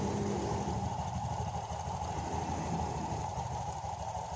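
Honda Genio scooter's 110 cc single-cylinder engine idling steadily with the CVT cover off and the drive belt and clutch turning. It runs smooth, without the jingling rattle from the clutch now that it has been repaired.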